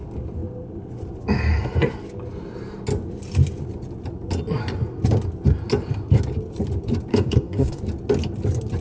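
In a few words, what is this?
plumbing tools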